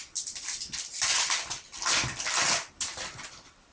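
Yu-Gi-Oh trading cards being slid one at a time off the top of a held stack: a quick series of about five papery swishes.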